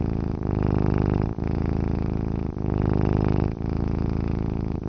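Domestic cat purring: a steady, finely pulsing rumble broken by a brief dip about once a second.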